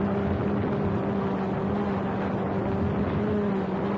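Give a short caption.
Autel EVO II quadcopter's propellers and motors holding a steady hover, heard from directly beneath the drone: a loud, even buzzing hum with a steady pitch.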